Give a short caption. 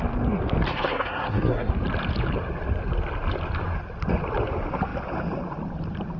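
Wind buffeting the microphone over rushing, splashing water as a kite foil board rides across the water, rising and falling in gusts.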